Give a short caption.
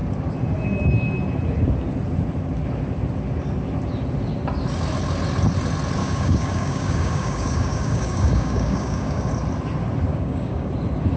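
Steady city street traffic rumble with a few soft knocks.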